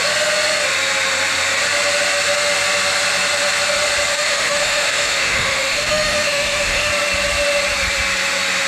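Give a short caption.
X-wing-shaped FPV quadcopter's four motors and propellers running as it lifts off and flies indoors: a loud, steady whine whose pitch wavers up and down with the throttle. Its flight-controller PID gains are turned far down to keep a too-flexible frame from vibrating.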